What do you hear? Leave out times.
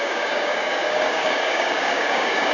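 Hankyu 8300-series electric train running at a station platform.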